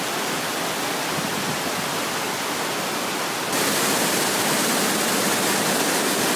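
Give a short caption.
Mountain stream rushing over stones: a steady rush of water that slowly grows louder.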